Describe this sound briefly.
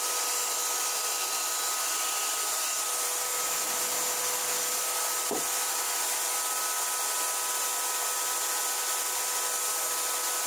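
Electric drill running at a steady speed with a fine grinding stone in its chuck, the stone grinding along the steel edge of a kitchen cleaver to reshape the edge: a steady motor whine over a grinding hiss.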